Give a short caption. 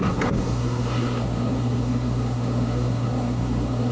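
Wooden beehive box and its metal-topped lid being handled: scattered knocks and bumps.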